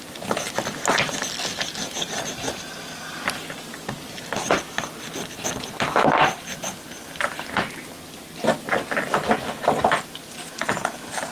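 Small plastic toy pigs and blocks being knocked, moved and set down among loose dry cereal pieces in a play tray. An irregular run of light clicks, taps and rustles, loudest about six seconds in.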